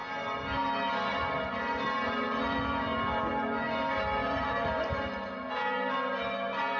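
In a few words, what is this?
church bell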